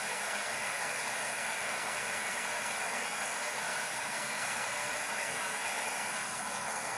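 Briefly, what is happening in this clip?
Gas torch flame hissing steadily beneath a wire-mesh trivet, firing powdered glass enamel onto copper pieces.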